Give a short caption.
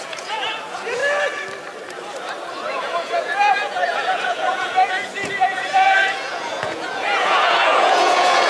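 Outdoor football-match sound: scattered shouts and calls from players and spectators on the pitch, too distant to make out.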